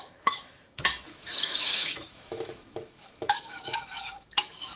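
A metal spoon scraping thick soaked chili-powder paste out of a bowl into a plastic blender cup. There are a few sharp taps of the spoon against the bowl and a longer scraping rasp about one and a half seconds in.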